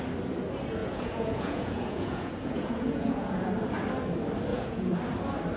Office ambience
An open office building with sounds of people walking, talking and working with office materials.